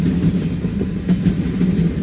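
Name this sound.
freight train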